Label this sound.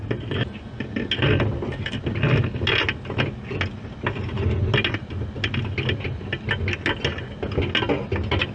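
underwater crackling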